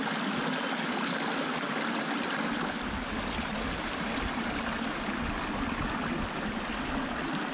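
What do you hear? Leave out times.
Shallow creek running over rocks and tree roots.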